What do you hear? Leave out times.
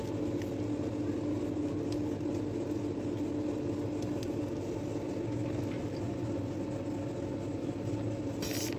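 A steady mechanical hum.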